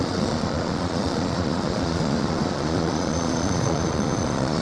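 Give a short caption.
Steady rumble of a distant subway train on elevated tracks, mixed with city traffic noise.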